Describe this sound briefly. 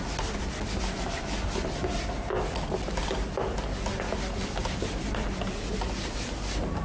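Handheld whiteboard eraser rubbing back and forth across a whiteboard, wiping it clean.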